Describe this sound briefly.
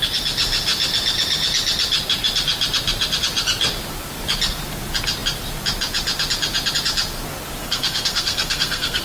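Male bull-headed shrike giving its shrill autumn territorial "high call".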